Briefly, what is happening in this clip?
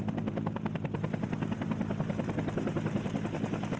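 AH-1S Cobra attack helicopter hovering low, its two-blade main rotor beating rapidly over the steady hum of its turbine.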